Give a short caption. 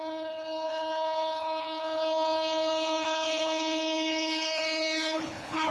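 Express train locomotive's horn sounding one long, steady blast as the train approaches at speed.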